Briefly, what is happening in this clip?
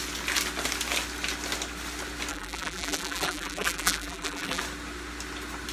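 Plastic bag of frozen spinach crinkling as it is handled and shaken out into a pan, with scattered faint crackles.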